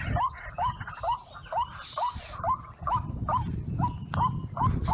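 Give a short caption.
White-breasted waterhen (burung ruak) calling.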